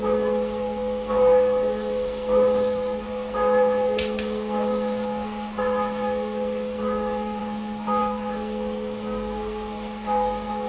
reichwalde, robert koch str, country camp for school pupils, morning bells
early in the mornig, the bells of the nearby church
soundmap d - social ambiences & topographic field recordings
17 September, 09:24